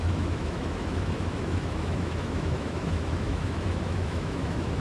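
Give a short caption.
Steady rushing of a mountain stream, an even hiss of flowing water.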